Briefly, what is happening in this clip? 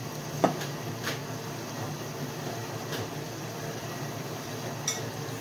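A few light clinks and taps of a fork against a plate as the plate is handled.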